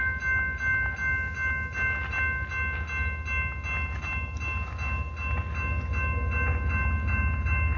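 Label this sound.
crossing bell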